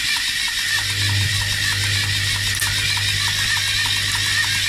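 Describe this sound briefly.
A LEGO pneumatic pump rig runs with a steady low hum and a high hiss.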